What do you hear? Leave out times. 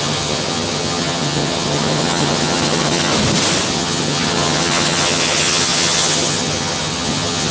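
Sea waves breaking and washing over rocks.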